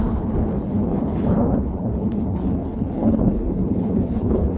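A nearby thunderclap breaks suddenly just after the start and rolls on as a loud, sustained low rumble.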